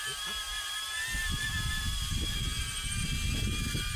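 DJI Avata FPV drone's motors and ducted propellers running with a steady high whine whose pitch wavers slightly. A low rumble joins about one and a half seconds in.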